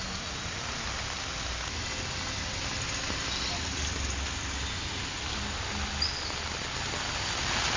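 Heavy rain falling steadily on a flooded street, with a low rumble of passing motorbikes beneath it.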